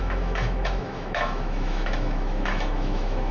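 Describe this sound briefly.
Irregular light clicks and metallic taps from hands working on bicycle parts with tools, a dozen or so scattered through.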